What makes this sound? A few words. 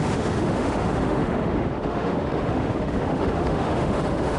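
vehicle wind noise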